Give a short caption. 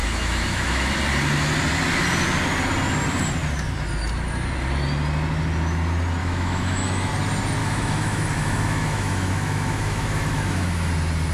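The diesel engine of a 2003 Pierce Dash fire truck runs steadily.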